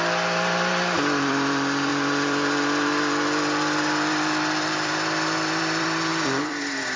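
Porsche 992 Carrera 4S's twin-turbo flat-six pulling under load on a chassis dyno through an Akrapovic titanium exhaust, revs climbing steadily. The pitch drops suddenly about a second in as it shifts up, climbs again, then dips and eases off near the end as the sound gets a little quieter.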